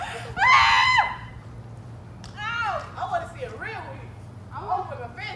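Girls shrieking and shouting excitedly during play: a loud, high-pitched shriek from about half a second in to just over a second is the loudest sound, followed by shorter shouts around three and five seconds in.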